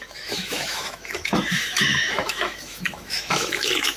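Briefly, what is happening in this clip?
Wet eating sounds: chewing and slurping of food, broken by several sharp clicks.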